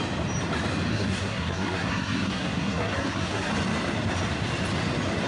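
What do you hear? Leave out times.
Empty intermodal spine cars of a freight train rolling past: a steady rumble and clickety-clack of wheels on the rails. Brief wheel squeals sound now and then.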